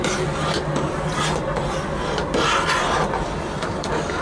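Metal spoon stirring and scraping inside a steel pot of hot milk and ground rice, with a few light clicks of metal on metal.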